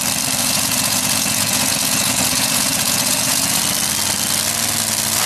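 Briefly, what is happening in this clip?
Mud-racing buggy engine idling with a steady, even note.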